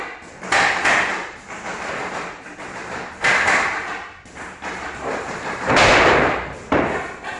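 Pneumatic nail gun firing nails into a pine bed-base frame: a handful of sharp shots a second or more apart, each with a short puff of air, mixed with knocks of the wood frame being handled.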